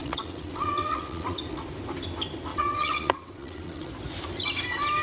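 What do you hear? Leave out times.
Steady low rush of a homemade wood-fired maple sap evaporator, the fire burning hot under a pan of boiling sap.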